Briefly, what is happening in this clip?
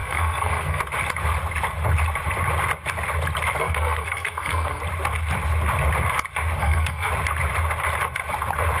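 RS600 sailing dinghy planing through chop: water rushing along the hull and spray hitting the foredeck, with frequent sharp slaps over a steady low rumble.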